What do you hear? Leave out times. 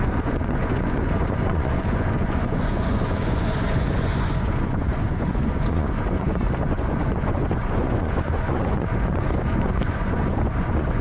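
Steady wind noise buffeting the microphone of an action camera on a road bike ridden at about 28 mph, with faint faint whirring tones underneath.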